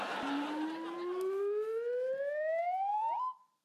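Audience laughter dies away while a single siren-like tone rises smoothly and steadily for about three seconds, flicks up sharply at the top, and cuts off suddenly.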